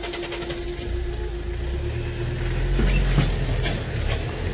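A car pulls away and drives over a railway level crossing as the barriers lift, its engine and tyres growing loudest as it passes close, about three seconds in. Before that a steady tone is sounding, and it stops as the car moves off.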